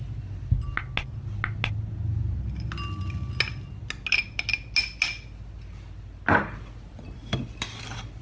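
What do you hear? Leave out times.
Small glass bowls knocking and clinking against each other and the counter as they are handled and set down, with chopped nuts tipped from one glass bowl into another in a scatter of small clicks.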